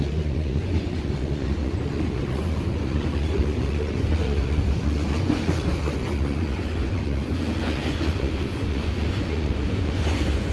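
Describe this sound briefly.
Freight train cars rolling past at speed: a steady rumble of steel wheels on the rails, with repeated clicks as the wheels cross rail joints.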